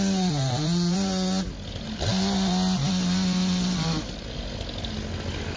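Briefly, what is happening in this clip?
Portable sawmill running loud and steady while it saws a log.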